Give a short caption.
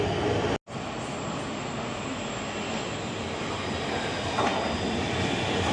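Helsinki Metro train pulling out of a station, its motor whine rising in pitch as it gathers speed.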